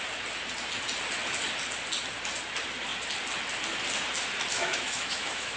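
Steady rain falling, an even patter with scattered louder drops.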